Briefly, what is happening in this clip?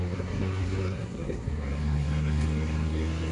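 Caterpillar 3306 inline-six diesel in a 1999 Ford Sterling truck, running under load.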